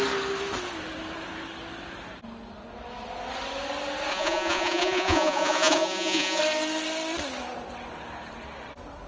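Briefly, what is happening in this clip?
About six supercars and racing cars driving past one after another under hard acceleration, each engine note climbing through the revs as the sound swells and fades. They include a Ferrari Roma Spider and the Ferrari 499P hypercar with its twin-turbo V6 hybrid.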